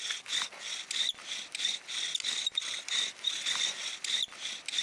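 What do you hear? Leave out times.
Bow drill for friction fire.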